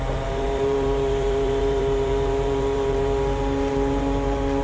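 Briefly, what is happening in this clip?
Truck engine and the hydraulic drive of a truck-mounted loader crane running steadily as the crane lowers a cable drum, the pitch wavering slightly now and then as the crane is worked.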